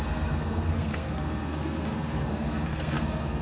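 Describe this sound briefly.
A steady low hum, with a few faint, scattered crunches and mouth sounds of someone eating tortilla chips and birria tacos.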